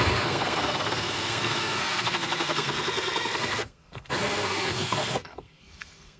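Cordless drill running a 2-inch hole saw, cutting a hole for the sump pump discharge pipe: one long run of about three and a half seconds, a brief stop, then a second, shorter run of about a second.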